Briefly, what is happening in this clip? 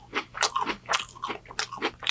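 Close-up chewing of a crisp battered onion ring.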